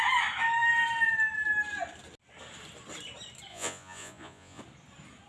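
A rooster crowing once, a single long call of a little over two seconds that drops in pitch as it ends. A few faint clicks follow.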